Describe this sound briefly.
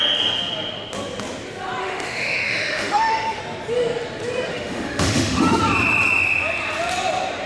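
Busy gym din: several players' voices calling and shouting over one another, with balls thudding on the hardwood floor, all echoing in a large hall.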